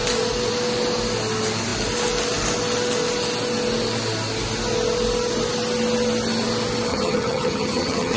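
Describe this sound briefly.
Upright vacuum cleaner running steadily over a low-pile area rug, its motor holding an even hum over the rush of suction. A few short clicks come through as it passes over crumbs on the rug.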